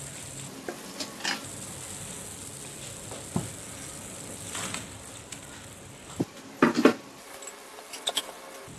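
Thin coconut-milk broth bubbling faintly at a simmer in a nonstick pan, with scattered light clicks and taps of a spoon and spatula against the pan. The loudest taps come in a cluster about seven seconds in.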